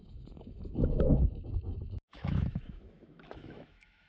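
Muffled underwater rumble and sloshing picked up by a submerged camera beside a hooked pike, swelling about a second in. It cuts off suddenly a little after two seconds, followed by a brief bump and soft water sounds at the side of an inflatable boat.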